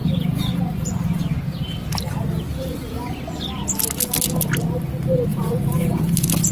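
Hands handling a wet fishing net and small fish on mud, giving light rustles and sharp clicks in clusters about halfway through and near the end. Faint bird chirps sound over a steady low hum.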